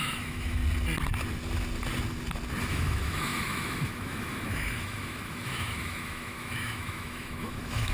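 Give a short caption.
Wind and water rushing past a tow-handle action camera as a water skier is pulled behind a boat.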